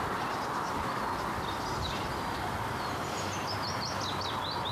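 A songbird singing a phrase of short notes that step down in pitch, starting about two-thirds of the way in, with a few faint chirps before it, over a steady outdoor background hiss.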